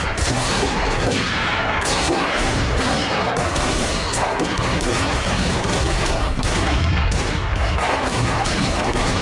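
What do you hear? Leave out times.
Heavy, continuous gunfire from many rifles, shots overlapping without a break, as in a pitched battle.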